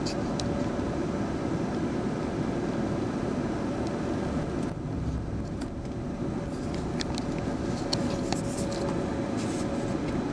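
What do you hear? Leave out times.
Car cabin road noise from a moving car.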